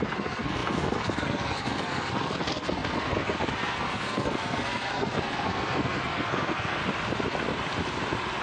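Wind buffeting the microphone of a bike-mounted Garmin VIRB action camera as the bicycle rides at about 25 km/h, a steady rush with irregular gusty thumps, over the hiss of tyres on a rain-wet road.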